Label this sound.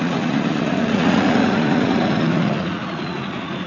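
pickup truck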